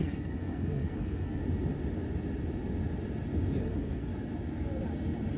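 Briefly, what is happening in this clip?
Yongin EverLine light-metro train running steadily on its elevated track and into a station, a continuous low rumble throughout.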